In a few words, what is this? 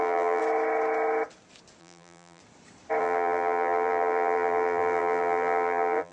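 wayside horn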